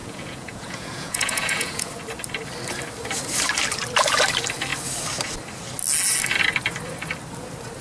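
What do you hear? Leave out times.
Fishing tackle being handled while a small chub is brought in.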